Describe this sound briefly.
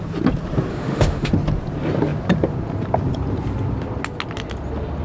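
Handling noise from a handheld camera on the move.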